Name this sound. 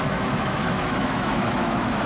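tram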